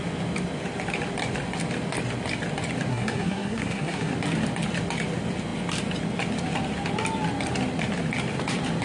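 Wire hand whisk beating cake batter in a plastic bowl: quick, irregular clicking and tapping of the wires against the bowl, over a steady low hum.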